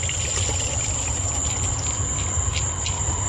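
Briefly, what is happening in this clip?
Water trickling and dripping off a wet cast net as it is hauled up out of the water by hand, over the steady chirring of crickets.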